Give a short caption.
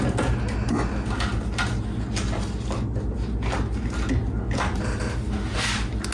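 Scattered light clicks and taps of hands handling small parts and a pen while working on an RC truck's chassis and motor, over a steady low hum.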